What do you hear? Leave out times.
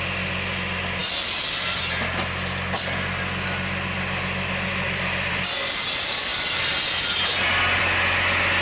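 A chainsaw in a sawhorse cutting frame revs up and down again and again as it cuts through logs.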